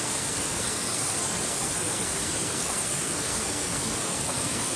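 Montmorency Falls, a large waterfall, sending up a loud, steady rush of water, heard close by.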